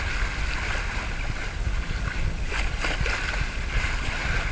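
Water rushing and splashing along the hull of a sailing yacht under way, a steady hiss with a few sharper splashes, over a low wind rumble on the microphone.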